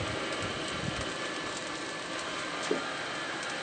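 Steady low hiss and hum of a barbecue grill running, its rotisserie spit turning, with a few soft bumps in the first second and another near three seconds.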